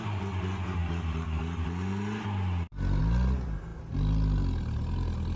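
Off-road 4x4 diesel engines revving hard under load on a muddy climb, blowing black smoke. About two and a half seconds in, a cut brings a second 4x4 whose engine revs up and drops back in repeated surges as it claws up the bank.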